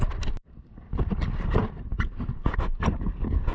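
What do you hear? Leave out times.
150 hp outboard motor running steadily on a small open fishing boat, with wind buffeting the microphone and water rushing along the hull.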